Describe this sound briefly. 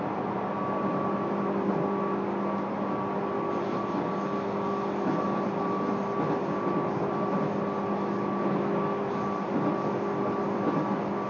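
Running noise heard inside the motor car of a JR East 205 series electric train: wheel-on-rail noise under a steady hum with a few held tones, slowly growing louder.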